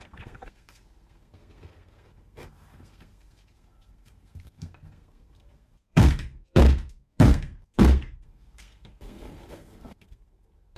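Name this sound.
hole punch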